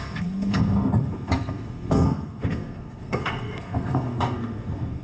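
Metal clinks and knocks as a steel tow hitch receiver is handled and fitted against a pickup truck's frame, with one louder knock about one and a half seconds in.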